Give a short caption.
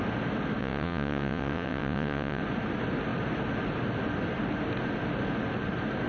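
Tōkaidō Shinkansen passenger car running at speed through a tunnel, heard inside the cabin: a loud, steady rumble and rush with a faint high whine held on one pitch.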